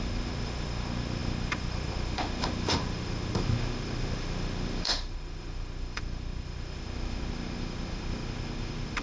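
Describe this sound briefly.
A few scattered light metal clicks and taps from a valve spring compressor and valve parts being handled on a Tecumseh small-engine block.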